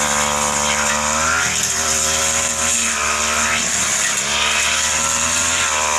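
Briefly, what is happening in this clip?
Backpack two-stroke brush cutter running under load as it slashes through ferns and grass, the engine speed rising and falling over and over.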